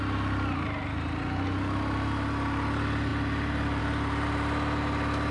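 Kawasaki W650's air-cooled parallel-twin engine running at low revs through its stock mufflers as the bike is ridden off slowly, the note rising slightly about one and a half seconds in and then holding steady.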